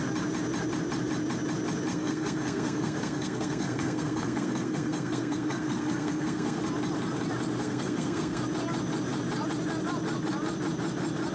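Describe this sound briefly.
Sheet-metal stamping press and its coil feeder running: a loud, steady machine drone with a fine rattle, unbroken and even in level.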